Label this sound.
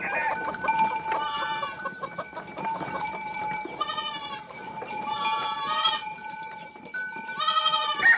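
goats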